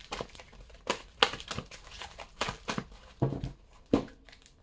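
A deck of oracle cards being shuffled by hand: soft, irregular rustling and flicking of the cards with a few sharper snaps, and a dull knock near the end.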